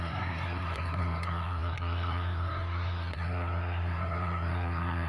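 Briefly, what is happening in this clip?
New Holland diesel tractor engine running steadily under load while driving a rotavator through the soil, a constant low drone with a steady high whine over it. It holds one even note throughout.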